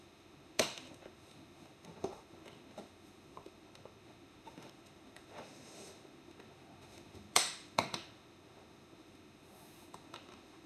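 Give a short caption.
Hard plastic tool case being handled.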